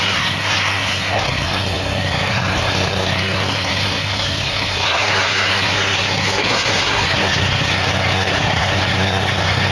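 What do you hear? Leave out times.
Narrowboat diesel engine running slowly and steadily, its note stepping up and down a few times as the throttle is worked.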